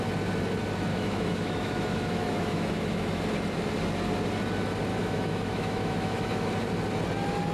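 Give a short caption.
Interior drone of a 1994 TMC RTS bus's Detroit Diesel Series 50 engine and Allison VR-731 automatic transmission under way, with a steady whine that drifts slightly up and down in pitch. The transmission's lock-up is not engaging, which gives the whine that the owner calls a "hybrid effect".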